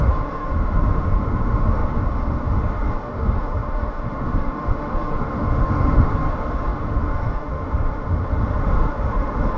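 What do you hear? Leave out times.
Electric motorbike's motor whining steadily at cruising speed, a near-constant tone with overtones, over a low rumble of wind on the camera microphone.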